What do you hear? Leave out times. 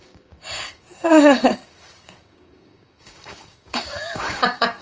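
Short rustles of fingers scratching a fabric blanket, with laughter-like voice sounds between them.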